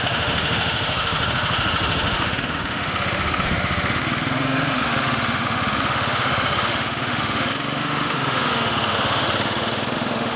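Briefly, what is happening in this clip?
1977 Mountfield Minor M4 lawn mower's Briggs & Stratton 3 HP single-cylinder four-stroke engine running, its speed rising and falling as the throttle is worked by hand at the carburettor. It is the first run after four years standing, with the autochoke carburettor not yet overhauled.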